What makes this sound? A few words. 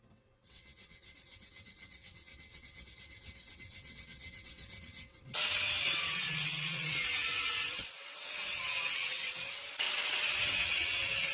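welding tools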